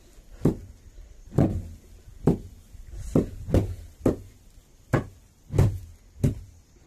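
Long wooden sticks beating a heap of sun-dried, crisp barnyard millet (jhangora) to thresh the grain: sharp knocks about once a second, around ten strikes, from two people taking turns.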